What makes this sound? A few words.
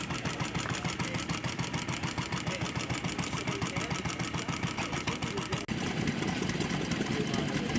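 gas engine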